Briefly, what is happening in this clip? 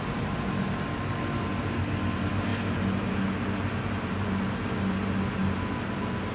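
2012 Chrysler 200's 3.6-litre Pentastar V6 idling steadily, heard first from the driver's seat and later with the hood open. A few light clicks sound over it.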